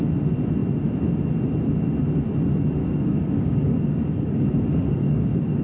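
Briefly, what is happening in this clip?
Steady cabin roar of an Airbus A320-200 in flight, engine and airflow noise heard from inside the passenger cabin, with a faint steady high whine over it.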